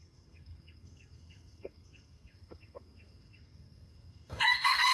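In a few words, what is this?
rooster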